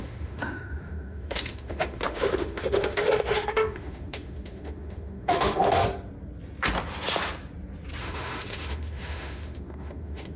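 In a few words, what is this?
paper rustling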